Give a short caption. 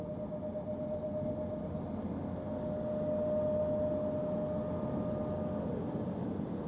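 Scharmann CNC horizontal floor borer running, with a steady high whine over a broad hiss.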